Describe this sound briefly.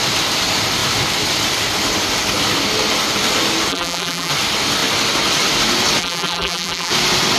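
Several Märklin model trains running on the layout: a steady whirring rumble of wheels rolling on the rails and small electric motors, with no pauses.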